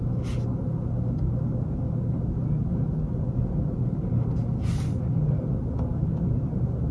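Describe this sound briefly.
Steady low room hum.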